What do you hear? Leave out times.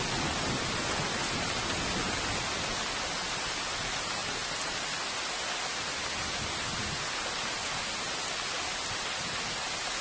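Steady rain with thunder.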